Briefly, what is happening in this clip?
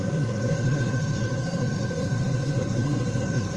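JFJ Easy Pro disc repair machine running a timed repair cycle. Its motor gives a steady hum with a constant whine over it.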